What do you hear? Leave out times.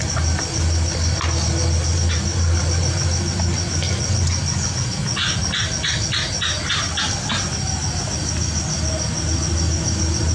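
Cricket trilling steadily at a high pitch over a low hum.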